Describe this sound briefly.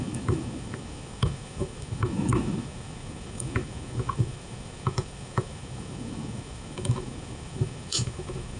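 Lock picks working inside a Robur 2391 safe deposit box lock: scattered small, irregular clicks and scrapes.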